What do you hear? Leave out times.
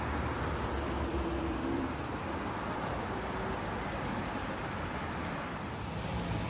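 Classic sports cars driving past one after another at low speed, engines and exhaust swelling as each one nears.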